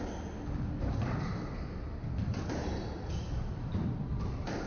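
Squash rally: the ball smacked by rackets and slamming off the court walls, a string of sharp cracks about a second apart, over the thud of players running on the wooden floor.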